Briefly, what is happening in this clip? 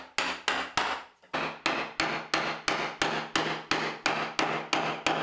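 Mortise chisel being driven into a wooden beam by a wooden mallet.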